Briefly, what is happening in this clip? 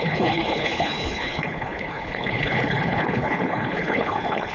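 Underwater sound of a scuba diver's regulator breathing.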